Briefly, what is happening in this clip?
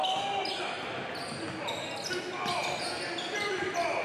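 Basketball dribbled on a hardwood court in a large gym, with sharp bounces among players and spectators calling out.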